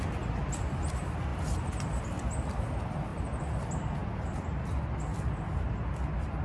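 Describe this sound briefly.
Steady outdoor background noise, a low rumble under a hiss, with many faint short high ticks and chirps scattered through it.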